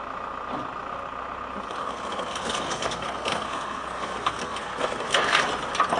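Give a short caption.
Komatsu PC71-7 excavator's diesel engine running steadily with a constant whine, while the boom and arm are worked.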